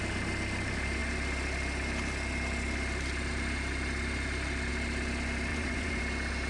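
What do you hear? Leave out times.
A homemade tractor's engine runs steadily while driving a hydraulic log splitter. Its note shifts a few times as the ram works, with a steady high whine over it. Wood creaks and cracks as logs are forced apart on the wedge.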